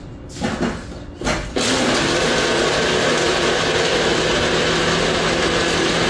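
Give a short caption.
A few light knocks as the cup is seated on a personal bullet-style blender.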